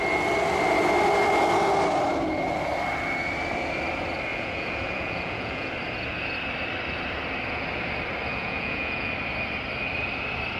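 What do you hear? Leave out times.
Boeing B-52H Stratofortress's eight TF33 turbofan engines running as the bomber taxis. A high whine rises slowly in pitch.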